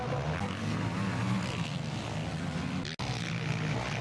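Sport quad engines running and revving as they race on a dirt motocross track. The engine note wavers up and down, with a brief sudden dropout about three seconds in.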